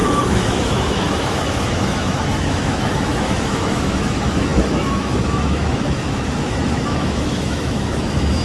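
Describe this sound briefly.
City buses and car traffic moving off through an intersection.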